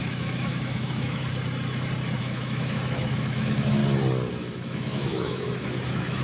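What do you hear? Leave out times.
Engine of the moving vehicle running steadily at road speed, under heavy wind and road noise.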